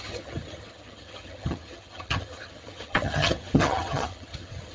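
Scattered scuffs and knocks of boots on sandstone as a man climbs down a rock passage carrying a dog, with faint sounds from the dog around three seconds in.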